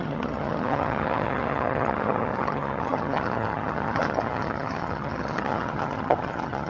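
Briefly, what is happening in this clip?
Child's balance bike rolling over asphalt: a steady rough rolling noise.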